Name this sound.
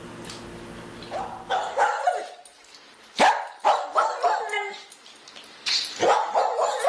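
dog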